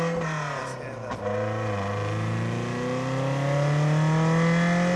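Lotus Elise's Toyota 1.6-litre four-cylinder engine and exhaust under hard acceleration. The pitch rises, drops back with a gear change about one and a half seconds in, then climbs steadily through the next gear for several seconds.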